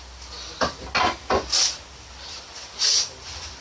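A few short, faint knocks and rustles of handling as a bat mallet is set down on a shelf and a cricket bat is picked up.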